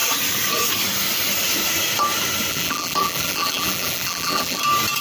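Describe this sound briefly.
Minced mutton sizzling in hot oil in a pressure cooker as it is browned, while a metal slotted spoon stirs it, scraping and clinking against the metal pot.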